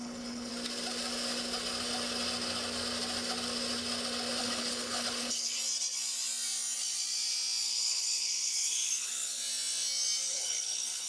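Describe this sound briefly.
Bench grinder running with the steel edge of a lawn mower blade held against the grinding wheel, sharpening it: a steady motor hum under continuous grinding.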